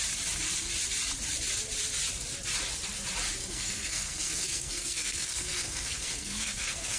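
Hose water spraying and splashing over an elephant's hide and the wet pavement during its bath, with irregular scrubbing strokes against the skin.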